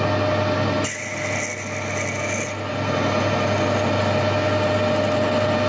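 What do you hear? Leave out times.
Metal lathe running while a twist drill bores into a brass bush spinning in the chuck.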